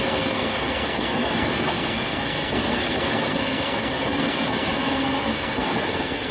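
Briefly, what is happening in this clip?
Avanti West Coast Class 390 Pendolino electric train running past close by.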